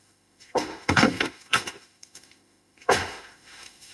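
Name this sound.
knocks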